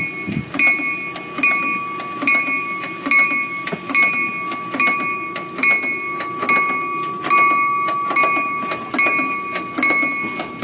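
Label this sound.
train bell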